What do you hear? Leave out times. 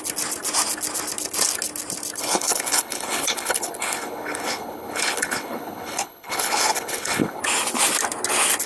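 Hand ratchet clicking in quick runs as the bolts of a car's rear motor mount are backed out, with a few louder single metal clicks and knocks between the runs.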